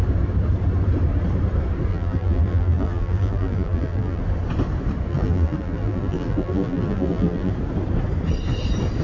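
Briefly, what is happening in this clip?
Amtrak California Zephyr passenger cars rolling past with a steady low rumble of wheels on rail.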